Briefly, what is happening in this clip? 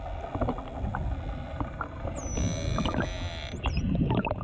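Bottlenose dolphins heard underwater: trains of clicks and buzzing pulses, with a couple of brief high whistles, over a steady low rumble of water noise.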